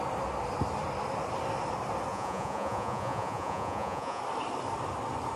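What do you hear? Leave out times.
A large steel grinding drum (a ball mill) turning, with its load rolling inside it, used to grind the raw material for the ceramic.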